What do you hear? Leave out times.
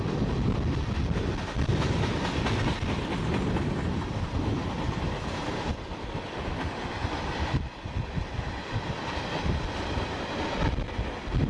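Freight cars of a long mixed freight train rolling past: a loud, steady rumble of steel wheels on rail, with repeated clacking and knocks as the wheels cross rail joints.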